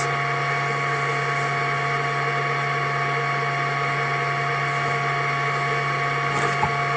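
Steady electrical hum with hiss and a few constant higher tones, the line noise picked up by a sewer inspection camera's recording system.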